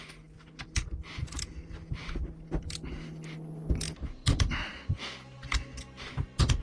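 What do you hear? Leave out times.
Irregular clicks and light knocks of hand tools and metal parts being handled during work on a motorcycle engine's top end.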